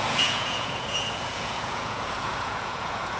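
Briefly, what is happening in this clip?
Road traffic: a car passing on the street.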